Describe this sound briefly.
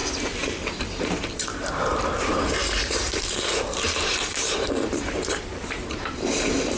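Close-miked eating sounds: wet chewing and mouth smacks in a dense run of small clicks as khichuri and chicken curry are eaten by hand.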